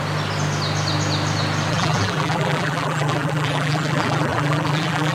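Outdoor ambience with a steady low hum and hiss. About half a second in, a small songbird gives a rapid run of about eight high chirps lasting over a second.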